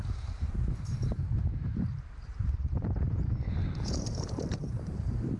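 Strong wind buffeting the action camera's microphone: a loud, low rumble that gusts up and down. About four seconds in, a brief splash of water as a small pike is swung out of the lake into the kayak.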